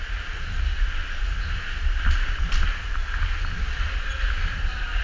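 Downhill mountain bike descending wet pavement, heard from a helmet camera: low wind rumble on the microphone over a steady hiss of tyres on the wet surface, with two sharp knocks from the bike a little over two seconds in.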